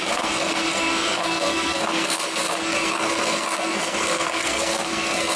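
Electric hand mixer running with a steady motor hum as its wire beaters whip cream in a glass bowl. The beaters clatter and click irregularly against the bowl.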